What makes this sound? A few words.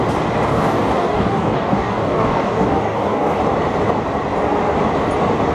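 diesel train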